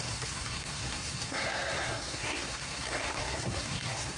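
Food sizzling and crackling in a hot pan: a steady hiss dotted with many small pops that sound much like rain, with a short louder burst of hiss about one and a half seconds in.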